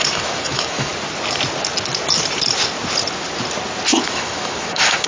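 A pug-mix puppy making small faint sounds at close range as it plays, with scattered soft clicks and scuffles. A person's brief "huh?" comes about three and a half seconds in.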